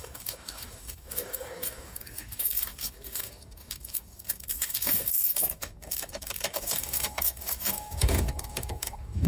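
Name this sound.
cordless drill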